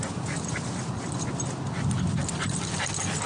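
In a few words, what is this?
dog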